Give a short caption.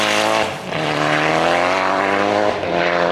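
Rally cars at speed on a loose gravel stage, engines revving hard, their pitch dropping and climbing repeatedly through gear changes and lifts as the cars pass one after another.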